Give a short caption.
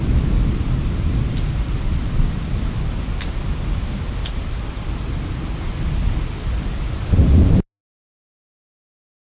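Muddy floodwater rushing past at close range, a loud, steady roar of churning water with deep rumbling swells several times over, and a few sharp ticks.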